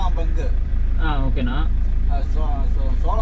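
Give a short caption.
Mahindra Scorpio engine idling with a steady low hum, heard from inside the cabin, with voices talking at intervals over it.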